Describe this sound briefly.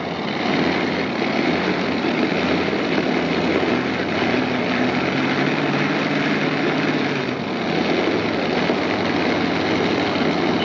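Multi-engine modified pulling tractor running at the starting line.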